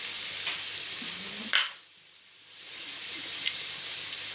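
Sliced onions sizzling in hot oil in a stainless steel frying pan as they are sautéed to soften, stirred with a steel spatula. A sharp click comes a little under two seconds in, the sizzle drops away for nearly a second, then it resumes steadily.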